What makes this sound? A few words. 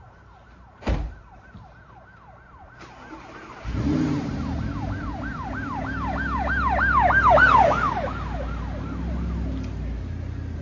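car engine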